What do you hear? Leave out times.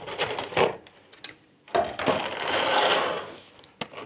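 Plastic blister tray of a hair trimmer kit crackling and rustling as it is handled and the trimmer is pulled out, with a few sharp clicks.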